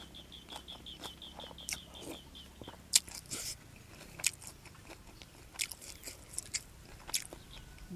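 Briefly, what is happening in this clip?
Close-miked chewing and crunching of a mouthful of sticky rice and fish larb, with many short wet mouth clicks.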